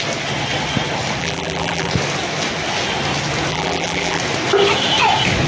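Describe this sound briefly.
Steady rain falling on a brick-paved courtyard and garden plants.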